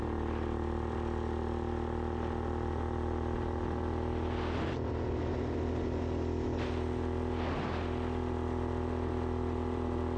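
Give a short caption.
A 420 cc single-cylinder minibike engine running under load as the bike is ridden.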